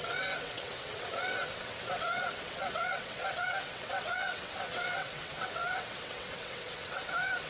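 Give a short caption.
Canada geese honking.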